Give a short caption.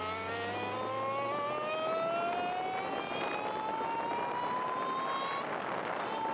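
Ariel Atom's four-cylinder engine accelerating hard.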